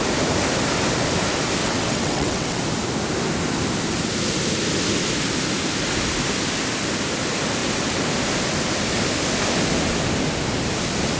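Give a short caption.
Sea surf breaking and washing up a sandy beach among rocks.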